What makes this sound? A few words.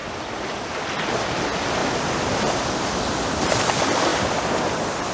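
sea waves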